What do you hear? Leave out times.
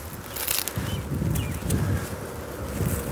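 Low, uneven wind rumble on the microphone with faint rustling of dry corn residue and crumbling of a clod of damp soil being broken apart by hand.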